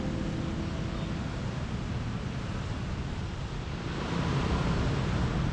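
Steady traffic and wind noise picked up by a camera on a moving vehicle in city traffic, swelling a little about four and a half seconds in. The last note of a guitar fades out at the start.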